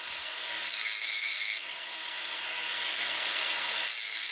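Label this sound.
drill bit sharpener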